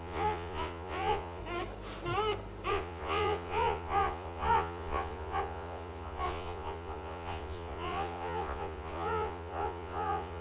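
Newborn Springer Spaniel x Kelpie cross puppy squealing in a rapid string of short, high squeaks, each rising then falling in pitch, about three a second. The squeals grow fainter and more spaced out about halfway through.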